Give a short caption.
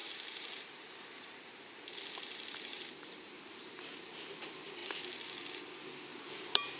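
KiYa 141 track-inspection diesel railcar approaching slowly.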